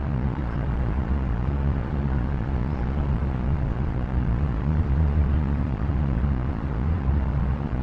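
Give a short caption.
Steady road-traffic rumble from passing cars and buses, swelling and easing. Faint, short high-pitched bird calls come through now and then.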